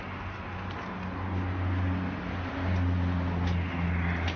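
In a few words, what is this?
street traffic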